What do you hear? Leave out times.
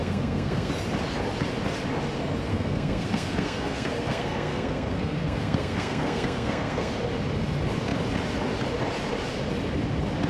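Coal hopper wagons of a freight train rolling past at speed: a steady loud rumble and clickety-clack of wheels on the rails, swelling at regular intervals as each wagon goes by.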